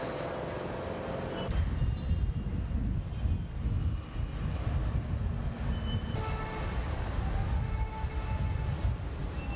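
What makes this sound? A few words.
street traffic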